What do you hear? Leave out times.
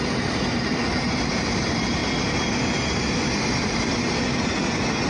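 Subway train running steadily between stations, a continuous rumble of wheels on rail with a steady hum.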